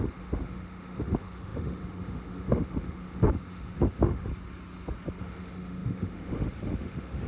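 Wind buffeting the microphone in irregular gusts and flaps, over a steady low hum.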